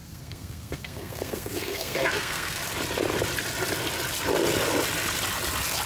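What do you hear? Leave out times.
A stream of water running steadily into a large metal basin of red chilies, a constant rush as hands turn the chilies in it. After the water stops, uneven splashing and sloshing as the wet chilies are lifted out by hand.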